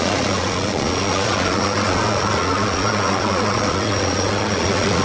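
Bagless cyclonic canister vacuum cleaner running steadily with a thin high whine over its rushing air noise, its floor head pushed back and forth over a flat-woven rug.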